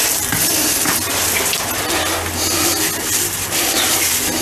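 The soft inside of a bread loaf being crumbled by hand into a plastic bowl of minced beef: quiet rustling with a few small ticks.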